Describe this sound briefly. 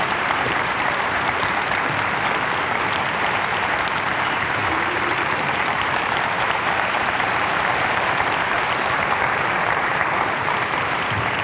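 Large audience applauding steadily.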